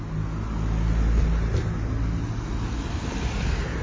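Street traffic: a car engine running close by, with the hiss of tyres and road noise, swelling about a second in.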